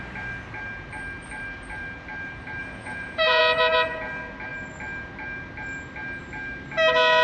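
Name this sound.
train horn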